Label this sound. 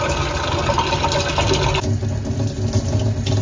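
water tap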